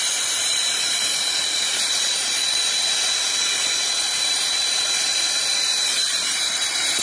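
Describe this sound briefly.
Brazing torch flame hissing steadily while it heats a copper line joint on a heat pump reversing valve, with a thin steady high tone over the hiss for much of the time.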